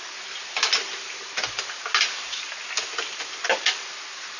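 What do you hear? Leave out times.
Irregular light clicks and taps of a Philips N2234 cassette recorder's plastic chassis and tape mechanism being handled and fitted back together by hand, with a few sharper ticks and brief rustles.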